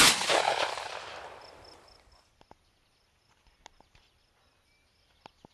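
A single shotgun shot, sudden and loud, with its report rolling away over about two seconds.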